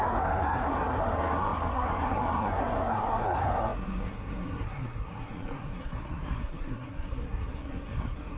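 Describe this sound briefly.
Riding sound of a Triumph Scrambler 1200 on the move in traffic: a steady low engine rumble under heavy wind noise on the microphone. The sound changes abruptly several times.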